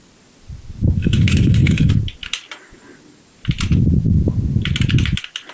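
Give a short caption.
Computer keyboard typing in about four short bursts of rapid keystrokes, with quiet pauses between them, as terminal commands are entered.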